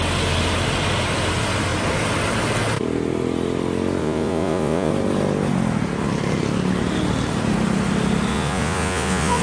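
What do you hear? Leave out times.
Heavy diesel container trucks driving past in road traffic: a deep, steady engine rumble with tyre and traffic noise.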